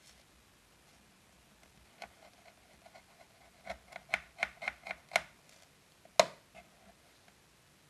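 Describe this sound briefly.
Tiny knife blade cutting a thin sheet against a steel countertop: a quick run of about seven sharp clicks.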